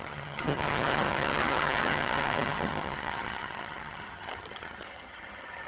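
A strong gust of storm wind, a loud rushing noise, with a clatter of knocks and crashes as corrugated metal sheeting and wooden boards blow down onto the road, heard from inside a car. The noise swells about half a second in, peaks for two or three seconds, then eases, with one more knock near the end.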